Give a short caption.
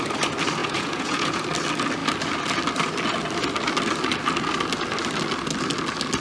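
Model train of a Bavarian class B VI steam locomotive with coaches running along the track, with a steady whirr and rapid clicking of wheels on the rails.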